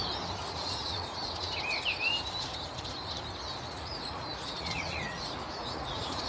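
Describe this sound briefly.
Small garden birds calling: constant high twittering from a flock.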